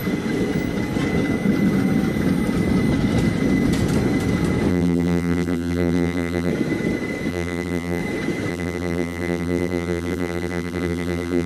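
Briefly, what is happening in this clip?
Moving passenger train heard from an open coach door: a steady rumble of wheels on the track.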